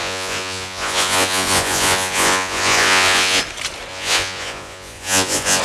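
Hand pruning saw cutting through a guava branch in a series of strokes, the longest a little past halfway, with a few quick clicks near the end.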